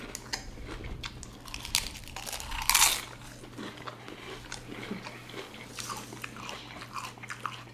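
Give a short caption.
Close-miked eating: crunchy bites and chewing of fried chicken sandwiches and fried chicken.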